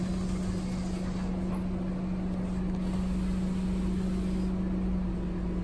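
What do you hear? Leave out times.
Scania K230UB city bus's five-cylinder diesel idling at a stop, heard from inside the cabin as a steady low hum.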